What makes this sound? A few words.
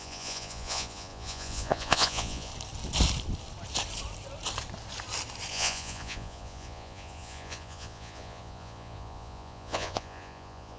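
footsteps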